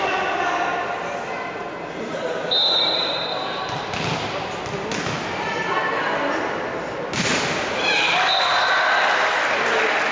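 Volleyball being played in an echoing sports hall: a referee's whistle blows a short steady blast about two and a half seconds in and more faintly near the end, and the ball is hit sharply several times, among the voices of players and spectators.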